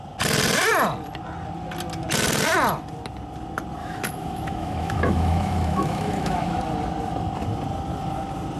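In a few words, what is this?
impact wrench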